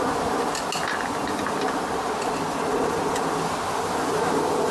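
Light clicks and taps of plastic filter-housing parts and fittings being handled, the sharpest about a second in, over a steady low hum.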